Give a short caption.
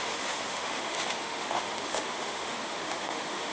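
Steady rushing of a fast-flowing stream swollen with winter water.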